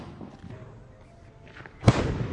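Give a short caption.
Fuse of a sutli bomb (a twine-wrapped Saddam 'Atom Bomb' firecracker) hissing as it burns down inside a cement hole.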